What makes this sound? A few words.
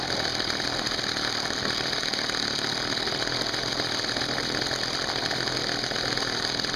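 trimmer engine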